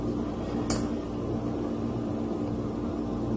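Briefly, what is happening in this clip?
A kitchen knife clicking and scraping against a metal baking pan while cutting a baked dish.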